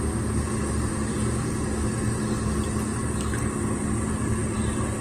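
Steady low rumble with a faint even hum from the running kitchen stove area. A couple of faint light clicks come about three seconds in.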